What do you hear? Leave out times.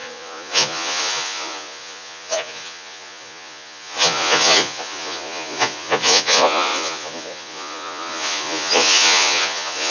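Clicks, knocks and rustling of someone moving about in a Kubota tractor cab and handling its levers and controls, with the engine not running.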